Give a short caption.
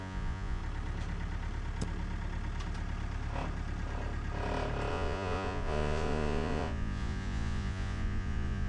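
Diesel engine of a Weidemann 2070 compact loader running steadily as the machine drives off a trailer down its loading ramps.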